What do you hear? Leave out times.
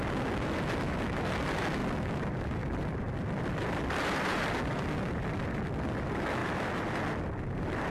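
Loud, steady rush of wind buffeting the microphone of an onboard camera on an RC glider in flight. The hiss swells brighter several times.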